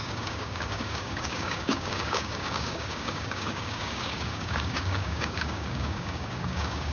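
Chicken gizzard skewers grilling over charcoal in a shichirin, with scattered sharp pops and crackles at irregular moments over a faint sizzle and a low steady rumble.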